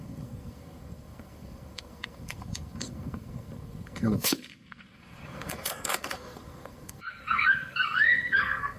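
Gunshots: one loud shot about halfway through, three quick sharp cracks a second or so later, and another shot at the very end. Between them an animal yelps in high cries that rise and fall for about three seconds.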